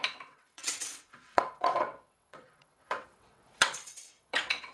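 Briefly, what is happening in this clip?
Hammer blows on a metal hoop driver, driving the steel hoops tight onto a small cherry-wood barrel.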